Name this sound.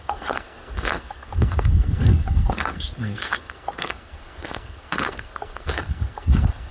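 footsteps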